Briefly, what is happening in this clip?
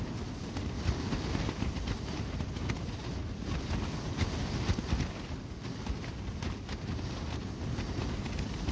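Clear plastic sheeting of a pole tent crackling and flapping as gusty wind buffets it, over a heavy rumble of wind on the microphone.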